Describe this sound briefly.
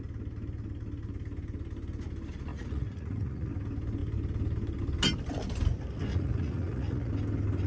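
Powertrac tractor's diesel engine running steadily and growing gradually louder as the tractor tries to get out of deep mud.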